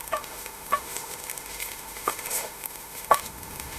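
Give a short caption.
Bacon frying in duck fat in a cast iron Dutch oven: a faint sizzle with scattered sharp pops and clicks as a wooden spoon stirs.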